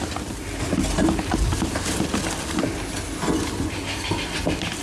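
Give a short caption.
Young pet rats scrabbling in shredded paper bedding and a fleece hammock while a hand handles them: irregular light rustling and small clicks.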